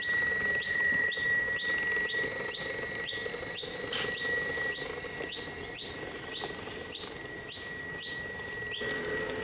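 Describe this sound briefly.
G-scale model diesel rail motor running on a garden railway.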